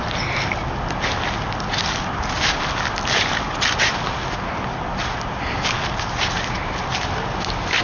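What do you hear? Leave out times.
Slow, irregular footsteps on dry grass and dirt, heard as faint scattered crunches and clicks over a quiet, steady outdoor background.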